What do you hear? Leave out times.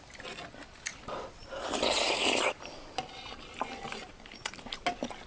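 A person slurping hot, thick porridge off a metal spoon, sucking in air noisily.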